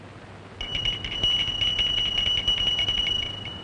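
Call bell ringing continuously with a rapid rattle for about three seconds, starting about a second in and cutting off at the end: a summons rung from a sickroom.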